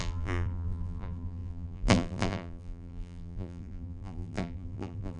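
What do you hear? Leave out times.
Wooden kitchen cabinet doors being opened and shut and things on the shelves handled while someone rummages: a run of light knocks and clicks.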